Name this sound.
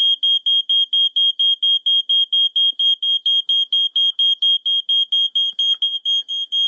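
smoke detector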